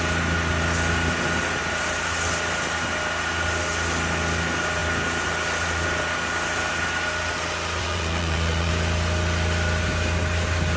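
Outboard motor of a small fishing boat running steadily with a low hum and a few steady higher tones. It gets somewhat louder about seven and a half seconds in.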